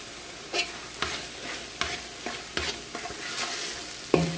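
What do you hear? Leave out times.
Eggs cooking down in a spiced onion-and-broth mixture in a nonstick pot with a steady hiss.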